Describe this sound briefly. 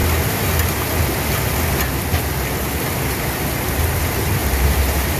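Steady rain falling, an even hiss of drops.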